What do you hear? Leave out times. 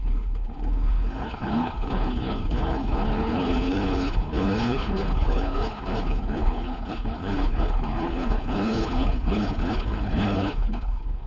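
KTM EXC enduro motorcycle engine revving up and down again and again on a dirt trail, with wind on the microphone.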